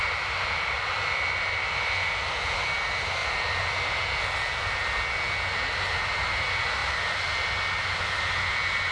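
Boeing E-3A Sentry's four TF33 turbofan engines running steadily as the aircraft taxis past: a loud, even jet noise with a steady high whine over a low rumble.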